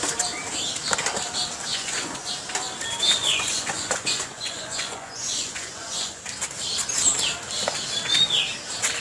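Small birds chirping and twittering throughout, with a couple of clear falling calls, over a few crisp knife cuts through pointed gourd.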